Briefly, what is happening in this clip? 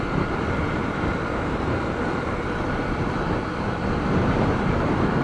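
Yamaha YB125SP's single-cylinder four-stroke engine running at cruising speed.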